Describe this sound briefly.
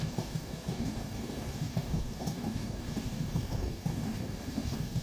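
LNER InterCity 225 express, a Class 91 electric locomotive hauling Mark 4 coaches, passing close by.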